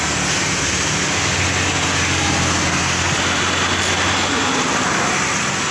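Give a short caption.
A motor running steadily.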